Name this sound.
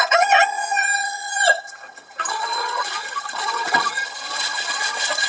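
chickens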